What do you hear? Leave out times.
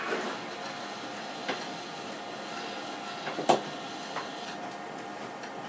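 Edison Home B phonograph playing the blank end of a wax cylinder through an exhibition horn: a faint steady surface hiss with light ticking.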